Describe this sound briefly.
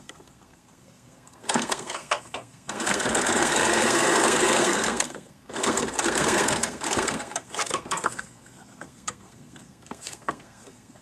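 Electric sewing machine stitching a buttonhole with its buttonhole foot.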